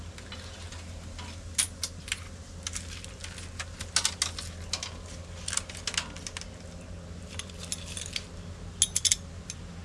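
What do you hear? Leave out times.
Light, scattered clicks and scrapes of split bamboo strips and a metal tool working the rim of a woven bamboo basket, over a steady low hum.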